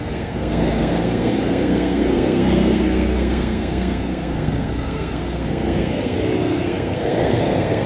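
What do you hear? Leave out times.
Street traffic.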